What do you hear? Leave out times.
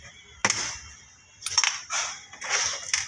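Small metal diesel fuel injector parts being handled, clicking and clinking against each other and against a stainless steel bowl.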